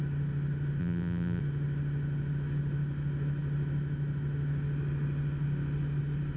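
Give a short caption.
Rotax flat-four engine and propeller of an HK-36 Super Dimona motor glider running at a steady pitch in flight, heard from inside the cockpit.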